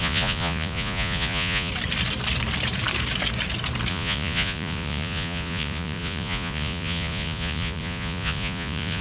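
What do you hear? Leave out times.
Restaurant kitchen cooking fried rice: a steady low roar of burner and exhaust.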